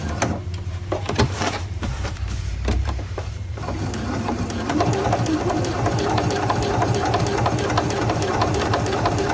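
Domestic sewing machine stitching through a fused appliqué and the layers of a quilt in one pass, with a rapid, even run of needle clicks over the motor hum. It sews in uneven spurts at first, then runs steadily and a little louder from about halfway.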